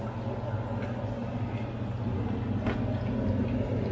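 Chicken wings frying in hot oil, a steady sizzle, over a steady low hum.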